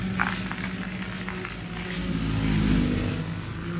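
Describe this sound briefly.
Massey Ferguson 4707 tractor running under load, driving a Baumalight CP572 brush cutter that is chewing through brush, with a rough shredding hash over the engine's steady hum and a few sharp knocks.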